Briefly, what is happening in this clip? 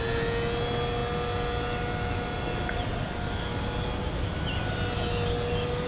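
Small electric motor and propeller of a HobbyZone Sport Cub S RC plane flying some way off.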